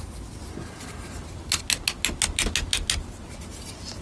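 A quick run of about ten light metallic clicks starts just before halfway and lasts about a second and a half. They are made by steel tweezers working in the pin chambers of a Medeco lock cylinder housing to get the springs out.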